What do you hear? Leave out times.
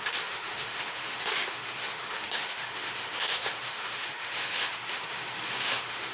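Plastic courier mailer being torn open by hand: crinkling and rustling plastic with scattered sharp clicks and snaps.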